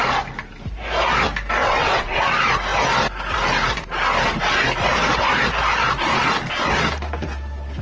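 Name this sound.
rotary cutter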